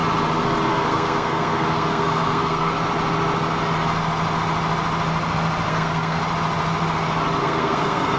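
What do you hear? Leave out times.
Ford TW30's turbocharged six-cylinder diesel engine running steadily under load as the tractor pulls a plough, heard from inside the cab.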